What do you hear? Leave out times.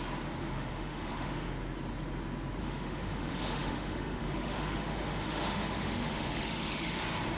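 A car driving, a steady engine and tyre rumble.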